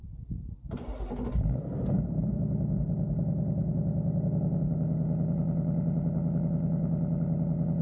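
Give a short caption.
2024 Ford Mustang GT's 5.0-litre V8.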